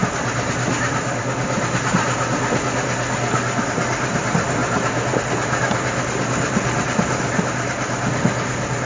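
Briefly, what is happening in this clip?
Passenger train running along the track, heard from on board: a steady rumble with a low hum and light clicks of the wheels over rail joints.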